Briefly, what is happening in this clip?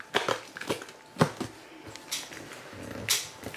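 Cardboard shipping box being handled.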